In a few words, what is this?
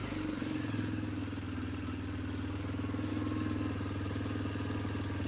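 ATV engine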